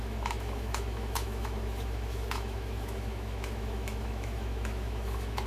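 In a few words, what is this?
stir stick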